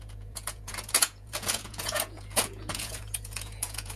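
Irregular sharp clicks and taps of plastic casing parts and small screws being handled while a CD cassette player is being taken apart.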